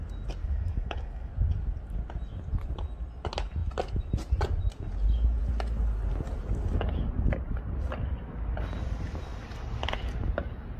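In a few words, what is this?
footsteps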